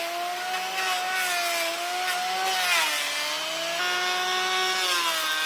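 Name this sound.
power sander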